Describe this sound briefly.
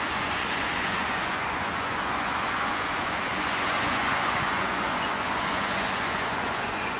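Steady road traffic noise from a busy multi-lane city road, swelling several times as vehicles pass.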